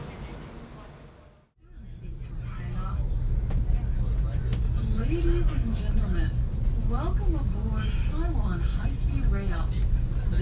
Taipei, Taiwan - Taipei Main Station
台北市 (Taipei City), 中華民國, 3 April, 16:57